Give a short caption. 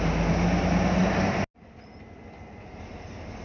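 Cabin noise of a moving Telangana RTC Rajadhani air-conditioned bus.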